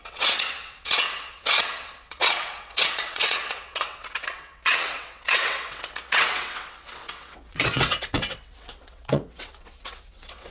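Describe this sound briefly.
Hammer striking sheet steel.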